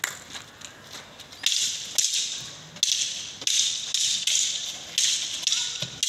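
Long wooden sticks clacking against each other in stick sparring, with sharp knocks irregularly every half second to a second. A rushing noise runs between the knocks.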